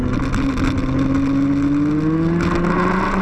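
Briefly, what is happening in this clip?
Onboard sound of a TaG racing kart's 125cc two-stroke engine running at racing revs.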